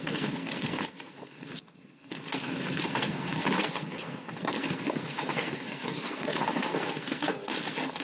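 Yeti SB4.5 mountain bike riding over rock: tyres rolling and crunching on sandstone and loose stones, with many sharp clicks and knocks from the bike as it rattles through the rough ground. The noise drops away briefly about two seconds in, then picks up again.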